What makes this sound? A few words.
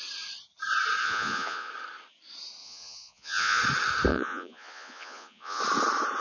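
breathing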